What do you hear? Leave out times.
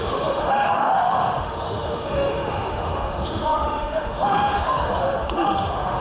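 Basketball dribbled on a hardwood gym floor during play.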